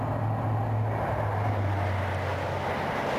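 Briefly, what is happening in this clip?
Steam-hauled passenger train behind Bulleid light Pacific 34067 Tangmere passing at speed, its coaches' wheels clattering over the rails.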